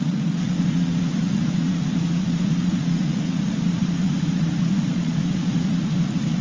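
Room tone: a steady low hum with a faint hiss underneath, unchanging throughout.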